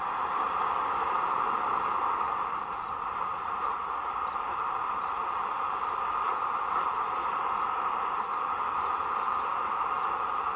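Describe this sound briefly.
Toshiba F11 analog portable shortwave receiver on the 13-metre (21 MHz) band, putting out a steady hiss of static from its speaker with no station coming through: the band is empty.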